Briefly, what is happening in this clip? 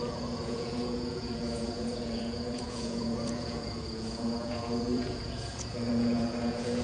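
Steady chirring of insects in the grass.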